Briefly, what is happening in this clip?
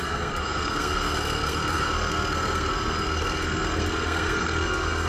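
Small motorcycle engine running at a steady speed while riding.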